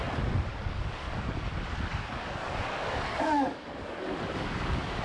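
Wind buffeting the microphone over the rush of water streaming along the hull of a sailing yacht under way. About three seconds in, a short voice call cuts through.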